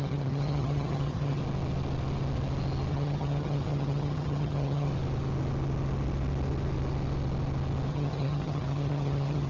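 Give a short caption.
Robinson R44 helicopter in level flight, heard from inside the cabin: the piston engine and rotors make a loud, steady drone with a strong constant low hum.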